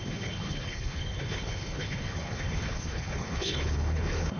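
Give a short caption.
Street traffic.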